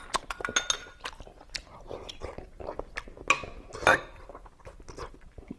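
Close chewing and mouth sounds of a man eating a mouthful of soft pork-stuffed cucumber soup, with a metal spoon clinking and ringing against a ceramic bowl near the start. A couple of sharper spoon knocks come around three and a half and four seconds in as the spoon scoops from a glass dish.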